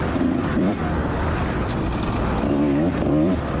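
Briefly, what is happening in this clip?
Husqvarna TE150 two-stroke enduro bike engine revving up and down in short throttle bursts.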